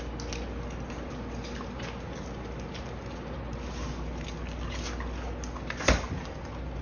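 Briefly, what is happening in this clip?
Light clicks and knocks of dogs and a toy on a tile floor.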